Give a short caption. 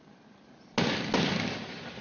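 Aerial firework shells bursting.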